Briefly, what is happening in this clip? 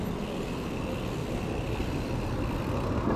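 Mountain bike rolling on asphalt, heard from a helmet camera.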